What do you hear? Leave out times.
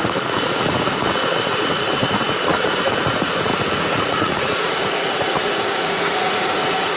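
Steady, loud machinery noise with several constant humming tones, over which come scattered light metallic clicks and knocks as the dismantled fuel pump's housing and shaft are handled on the bench.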